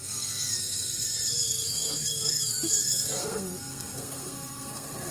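Electric motor and gearbox of an RGT 186100 Rubicon RC crawler whining as it crawls up a steep bank under load. The high whine wavers in pitch with the throttle and stops about three seconds in.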